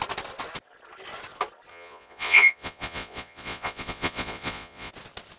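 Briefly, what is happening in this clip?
Hand broom sweeping a dirt floor in quick, scratchy strokes, a rapid run of short scrapes.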